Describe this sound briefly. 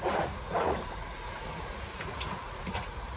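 Scattered knocks, clicks and rustling of hands-on work.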